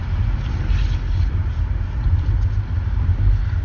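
Low, steady rumble of a car heard from inside the cabin.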